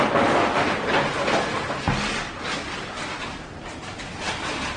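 Handling noise from plastic action figures being moved about on a tabletop: an uneven rustle and scuff, with a light knock about two seconds in.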